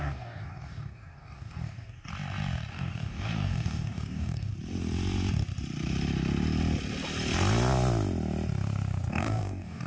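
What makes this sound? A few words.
dirt bike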